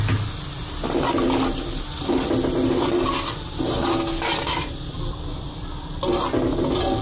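Metal spatula scraping and clinking against a metal pan in repeated strokes, stirring water into fried chili-and-shallot spice paste, with a light sizzle underneath.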